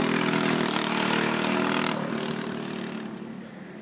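Go-kart engine running hard as the kart passes close by, then fading as it drives away down the track, with a sudden drop in level about two seconds in.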